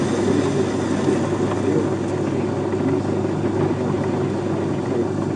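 Metal-turning lathe running steadily while its tool faces and chamfers the head of a steel pin turned from hex bar.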